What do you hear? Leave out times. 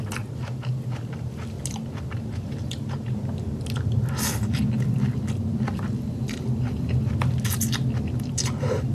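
A person chewing mouthfuls of soft baked spaghetti squash strands, with many short wet clicks and smacks of the mouth, over a steady low hum.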